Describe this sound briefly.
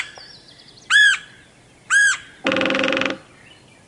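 Red-headed woodpecker.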